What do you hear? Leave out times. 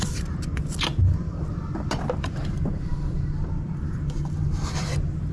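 Handling noise of small ornaments and figurines being picked up, turned over and set down on a shelf: light scrapes, rustles and clicks over a steady low hum.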